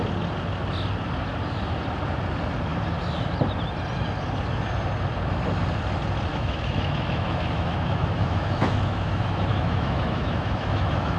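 M62 diesel locomotive's two-stroke V12 diesel engine running steadily with a low, even note. A couple of short sharp clicks come about three and a half and eight and a half seconds in.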